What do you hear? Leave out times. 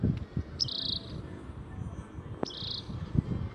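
A bird calling.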